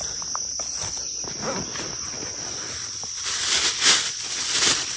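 Insects shrilling steadily at one high pitch, with a few louder rustles about four to five seconds in.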